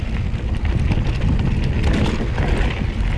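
Mountain bike descending a dry, rocky dirt trail at speed: wind rushing over the action camera's microphone, mixed with tyres crunching over loose dirt and stones and a steady run of small clicks and rattles from the bike.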